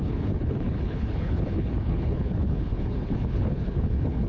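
Passenger train running at speed, heard from an open coach door: a steady rumble with wind buffeting the microphone.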